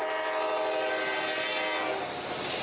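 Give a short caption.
Diesel freight locomotive air horn sounding a chord.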